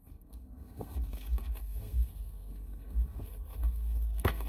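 Low buffeting rumble on the microphone with light scraping and clicks as a car's carpeted trunk floor cover is handled, and one sharp knock about four and a half seconds in.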